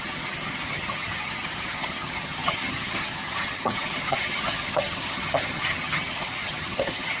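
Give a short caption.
Ground turkey sausage with diced peppers, onions and celery sizzling in oil in a skillet: a steady hiss.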